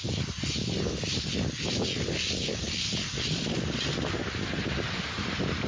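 Strong wind buffeting the microphone, a loud, uneven rumble that rises and falls.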